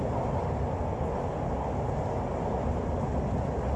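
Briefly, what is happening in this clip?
Steady running noise heard inside a British Rail Class 365 electric multiple unit on the move: an even, low rumble of wheels on the track without pause.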